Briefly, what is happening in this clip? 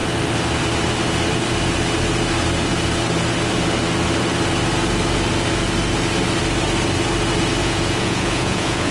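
Paramotor's engine and caged propeller running steadily in flight, an even, loud drone with no change in throttle.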